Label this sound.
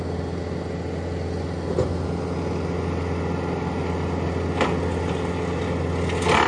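wood chipper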